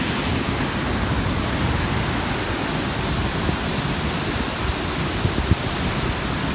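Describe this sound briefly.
Fast-flowing river water rushing over rapids: a steady, even rushing noise.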